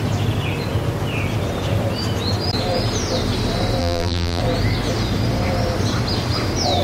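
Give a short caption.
Several small birds calling and singing: repeated chirps, short rising and falling whistles and a few buzzy trills, over a low steady hum.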